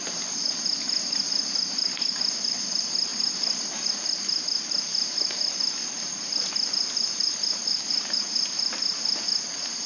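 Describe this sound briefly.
Night insect chorus.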